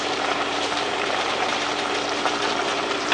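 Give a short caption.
Steady hiss of pots of water heating on an electric stove.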